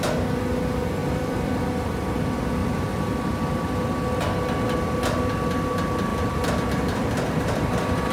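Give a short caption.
Automatic horizontal hydraulic baler for coconut fibre running: a steady machine hum with a few clear steady tones. Sharp clicks or knocks break in now and then.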